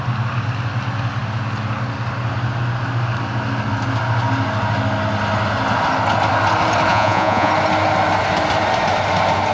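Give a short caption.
Metre-gauge YAM-1 electric locomotive and its express train running past.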